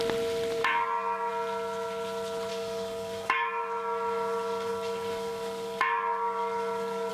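A bell struck three times, about two and a half seconds apart, each strike ringing on into the next.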